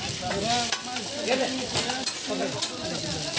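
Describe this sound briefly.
Eggs frying and sizzling in oil on a large flat iron griddle, with a metal scraper-spatula scraping and clicking against the hot surface several times.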